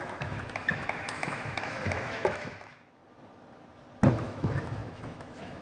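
Table tennis doubles rally: the plastic ball clicking rapidly off rubber paddles and the table, the exchange ending about three seconds in. After a short lull, a new rally opens about four seconds in with a sharp, loud hit, followed by more ball clicks.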